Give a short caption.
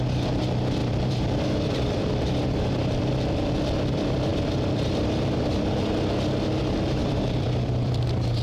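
A Can-Am Commander side-by-side's V-twin engine running loud and steady as the machine drives along a dirt trail, with a few sharp clicks over it.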